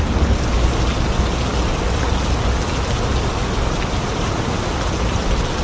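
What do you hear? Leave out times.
Steady rain falling and spattering on wet pavement, an even hiss throughout.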